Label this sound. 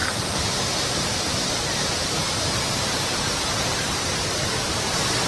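waterfall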